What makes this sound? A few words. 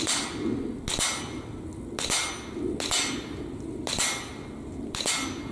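rifle shots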